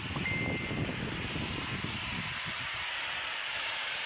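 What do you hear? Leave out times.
Pressure washer jet hissing steadily as it blasts grime off a pebble-finish stone wall.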